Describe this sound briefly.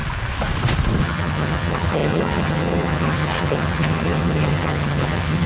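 Wind buffeting the microphone in a steady, gusting rumble, with a few scattered sharp knocks and clunks as fish are shifted about in the bottom of the boat.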